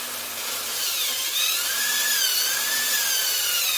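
Electric drill running a step bit through HDPE plastic to enlarge a hole: a steady cutting hiss under a motor whine whose pitch sags and recovers several times as the bit bites.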